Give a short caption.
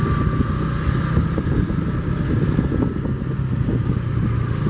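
Electric high-speed Comprehensive Inspection Train running slowly past under its own power: a steady rumble of wheels on rail, with a faint whine that wavers in pitch.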